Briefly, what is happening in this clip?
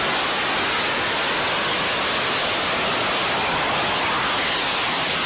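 Rocket engine of a small vertical-takeoff, vertical-landing test rocket running loudly and steadily as it hovers and comes down, with a sweeping, phasing hiss as its height changes.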